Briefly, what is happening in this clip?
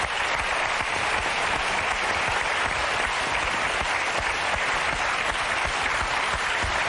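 Studio audience giving a long, steady round of applause.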